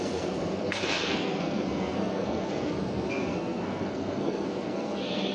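Steady industrial machinery noise from a grinding-ball oil-quenching and heat-treatment line. A short, louder rush of noise comes about half a second in, and a high steady whine joins near the end.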